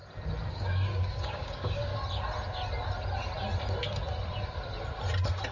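Low outdoor rumble with faint, scattered bird chirps, and a single thump about five seconds in.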